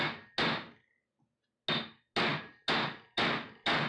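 Hammer blows on the steel yoke ear of an F250 CV driveshaft to drive out a stuck U-joint bearing cap, each strike ringing. Two strikes, a pause of over a second, then a steady run at about two a second; the cap is not yet moving under the blows.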